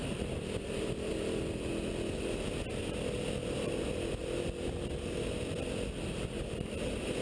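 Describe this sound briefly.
KTM RC 390's single-cylinder engine running under way, its pitch rising and falling gently with the throttle, over a constant rush of wind noise.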